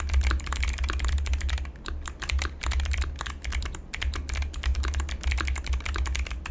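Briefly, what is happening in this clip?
Fast typing on a Keychron Q1 mechanical keyboard with lubed Kailh Box Jade clicky switches on a steel plate. It makes a dense stream of crisp clicks, mixed with the lower thock of the spacebar.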